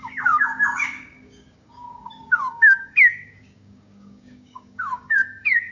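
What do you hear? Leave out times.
Straw-headed bulbul singing: four loud, bubbling phrases of quick upward-sweeping whistled notes, with short pauses between them.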